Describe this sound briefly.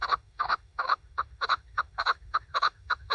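Chukar partridge calling.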